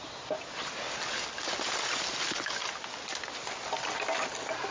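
A split log set down on a log stack with a knock about half a second in, then a bundle of dry twigs laid across the stack with a run of crackles and snaps of small sticks.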